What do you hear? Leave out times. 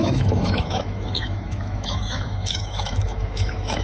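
Thick freezer frost crunching and crackling.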